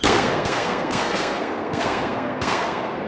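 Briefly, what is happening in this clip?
A rapid volley of shotgun blasts from several hunters firing at a passing duck.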